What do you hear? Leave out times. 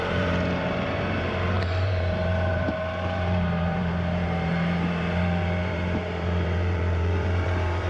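A Bobcat 331 compact excavator runs steadily with a strong low engine hum while its bucket pulls apart a stone-block retaining wall, giving scattered knocks.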